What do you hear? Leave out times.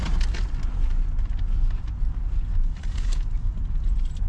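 Steady low rumble of a car idling, heard from inside the cabin, with scattered light crackles and clicks.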